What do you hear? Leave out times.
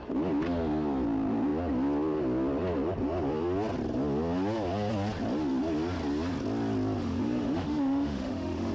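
Enduro dirt bike engine working hard uphill on a muddy trail, its pitch rising and falling constantly as the throttle is opened and eased.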